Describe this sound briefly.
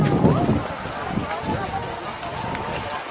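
Muffled hoofbeats of a pair of ponies trotting on snow as they pull a sleigh.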